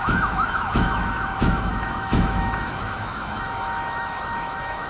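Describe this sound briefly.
Several sirens wailing at once, their pitches sliding down and back up and crossing each other over a steady high ringing tone.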